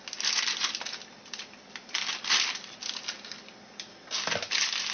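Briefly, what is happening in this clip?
Plastic packaging crinkling and rustling in several separate bursts as carrots are taken out and added to a crock pot.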